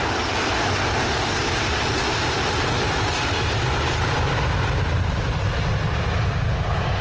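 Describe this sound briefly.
Airbus A350's Rolls-Royce Trent XWB turbofans spooling up for take-off.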